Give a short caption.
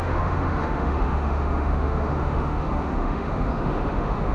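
A car driving, heard from inside the cabin: a steady low engine drone that shifts in pitch a few times as the car speeds up and slows, under a constant hiss of tyre and road noise.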